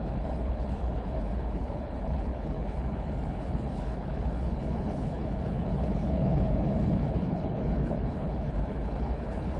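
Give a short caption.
Inside a moving passenger train.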